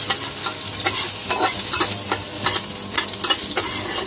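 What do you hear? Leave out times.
Garlic and ginger sizzling in hot oil in a wok, stirred with a metal spatula whose scrapes and taps on the pan make sharp clicks.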